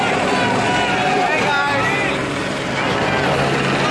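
Steady engine and road noise heard inside a moving car, with indistinct voices talking over it.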